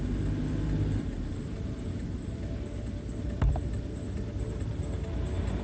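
Road noise inside a moving car's cabin: a steady low rumble of engine and tyres in slow traffic. A sharp knock about three and a half seconds in is the loudest sound, and a smaller click comes near the end.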